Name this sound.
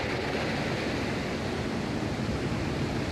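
ocean waves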